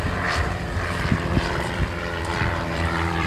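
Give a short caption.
Light single-engine propeller airplane flying overhead during an aerobatic routine, its engine droning steadily with small shifts in pitch.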